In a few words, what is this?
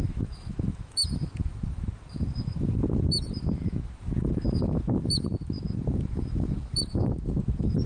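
ground squirrel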